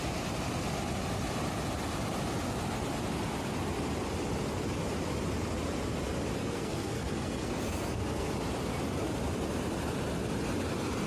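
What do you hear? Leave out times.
Flooded Sainj river rushing past in spate: a steady, unbroken noise of fast, heavy water.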